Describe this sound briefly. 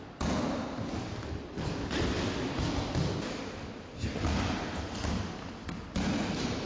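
Punches and kicks smacking into a focus mitt and arm shield, a quick irregular series of sharp hits, each ringing out in the echo of a large hall.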